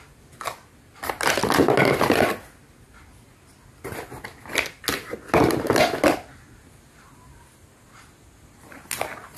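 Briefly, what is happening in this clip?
Hard plastic baby-bottle parts (a clear cap and a green screw ring) being handled and fitted together, rubbing, scraping and clicking.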